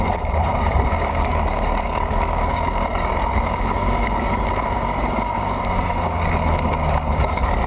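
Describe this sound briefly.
Racing kart engine running hard at speed, heard up close from a camera mounted on the kart; the sound is loud and steady throughout.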